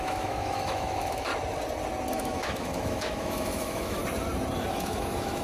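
A steady machine drone with three sharp knocks, about one and a half, two and a half and three seconds in, the middle one the loudest.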